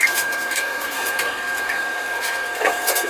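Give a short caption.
Glue being poured onto and spread over upholstery foam: soft irregular scrapes, rubs and small clicks. A faint steady high whine runs underneath.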